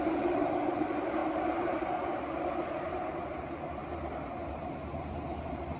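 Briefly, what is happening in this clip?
Cabin running noise of a Kawasaki–CRRC Sifang CT251 metro train under way in a tunnel.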